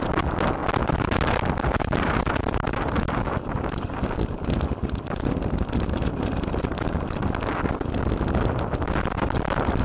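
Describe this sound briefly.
Mountain bike riding over a rough trail: wind rushing on the microphone, with constant small knocks and rattles.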